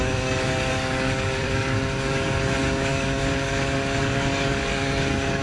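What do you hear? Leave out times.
Triumph Street Triple's 675 cc inline-three engine running at steady revs while riding, its note holding nearly constant over a steady rush of noise.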